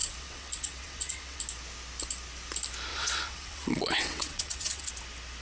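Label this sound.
keyboard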